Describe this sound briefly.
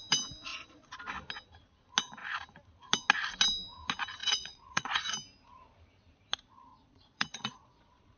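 Small metal spoon clinking and scraping against a miniature wok while scooping out the food, in irregular clusters of sharp, ringing clicks.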